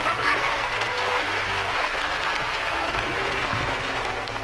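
Shallow stream running steadily over rocks at a ford.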